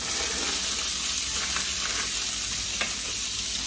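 Frozen whole kernel corn hitting hot melted butter in a cast iron skillet, sizzling steadily from the moment it goes in. A few light clicks sound over the sizzle as it is stirred.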